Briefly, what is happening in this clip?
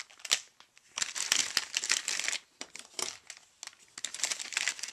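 Clear plastic zip-top bag being crinkled and rubbed close to the microphone: dense, rapid crackling in bursts.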